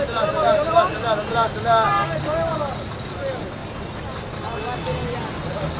Floor, Media House, Park St, Park Street area, Kolkata, West Bengal, Inde - Calcutta - Park-Street
Calcutta - Park-Street
Park Street a une petite particularité. Elle est en sens unique mais celui-ci change au cours de la journée.
Ambiance de rue.
West Bengal, India